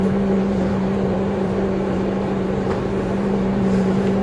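A steady, unchanging low hum, as from a running motor or electrical appliance.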